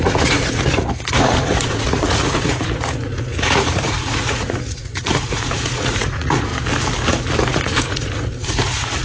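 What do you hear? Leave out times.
Soft, powdery gym chalk blocks crushed and crumbled by hand: irregular soft crunching and crumbling with sharper cracks now and then.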